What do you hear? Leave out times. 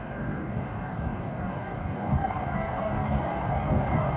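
Metro Blue Line light-rail train pulling into the station.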